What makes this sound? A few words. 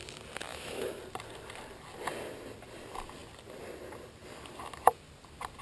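breathing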